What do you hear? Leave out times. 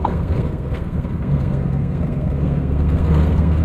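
Maruti Suzuki Gypsy's engine running steadily under way, heard from inside the cabin with road and tyre noise from a dirt track.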